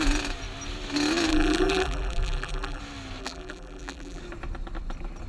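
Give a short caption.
Yamaha Banshee's twin-cylinder two-stroke engine revving up and down as the quad is ridden over a dirt trail, its pitch climbing and dropping again and again. Wind rushes over the microphone in gusts.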